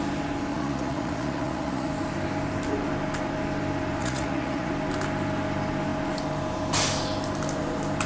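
Transperth A-series electric multiple unit heard from inside the carriage as it pulls out of a station: a steady hum and whine from the traction equipment over the running noise, with a few light clicks and a short hiss about six and a half seconds in.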